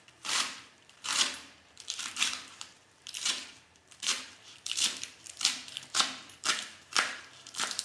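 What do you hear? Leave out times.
Kitchen knife slicing through chard leaves and crisp stalks on a plastic cutting board.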